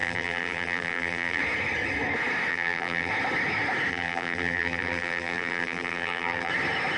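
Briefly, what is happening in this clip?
Loud, steady, dense noise from the stage show's PA loudspeakers, heavily distorted on the phone's microphone, with no clear beat or words coming through.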